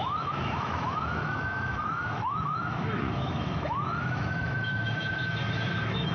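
Siren giving a string of short rising whoops, then one long rising wail held for about two seconds, over the steady rumble of motorcycle and car engines in a passing motorcade.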